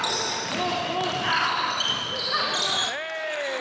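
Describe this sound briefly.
Basketball being played on a hardwood gym court: the ball dribbling, sneakers squeaking a few times, and players calling out, all echoing in the large hall.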